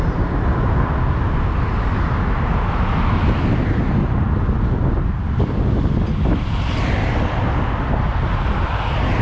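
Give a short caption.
Road traffic noise with wind rumbling on the microphone while moving along the street.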